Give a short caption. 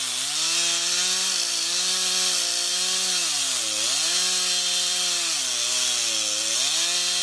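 Stihl two-stroke chainsaw cutting into a small tree trunk, its engine speed repeatedly dropping under load in the cut and climbing back again.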